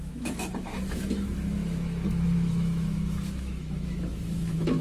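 Bus engine idling steadily, with a few light knocks in the first second or so.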